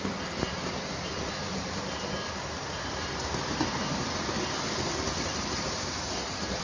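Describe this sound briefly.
O scale model trains rolling on three-rail track, a steady rumble and hiss of wheels and motors.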